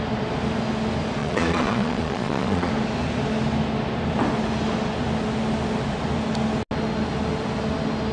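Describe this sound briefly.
Water poured from a container into the open reservoir of an industrial water chiller, running and splashing over the metal cooling coil inside, with irregular splashes. A steady machine hum runs underneath.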